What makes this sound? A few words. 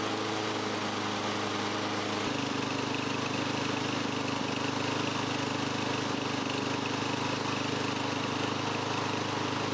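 lawn mower engine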